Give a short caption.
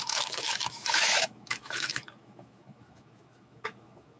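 A cardboard trading-card blaster box being handled and its foil-wrapped packs taken out and stacked on a wooden table.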